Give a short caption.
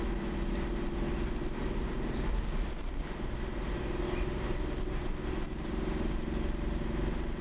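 Nissan Diesel U31RCN city bus heard from inside the passenger cabin while under way: the diesel engine and drivetrain run with a heavy low rumble.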